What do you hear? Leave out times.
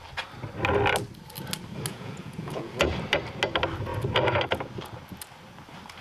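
Irregular light clicks, taps and scraping on wood: a folding ruler being handled against a hewn log and a pencil drawing marking lines on it.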